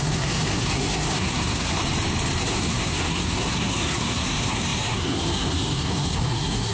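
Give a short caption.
John Deere tractor engine running steadily under load, driving a Mahindra straw reaper, with the reaper's belts, rotors and blower adding a broad steady hiss of chopped straw being blown out.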